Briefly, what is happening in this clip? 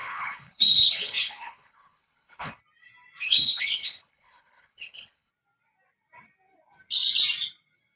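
Dusky lory screeching.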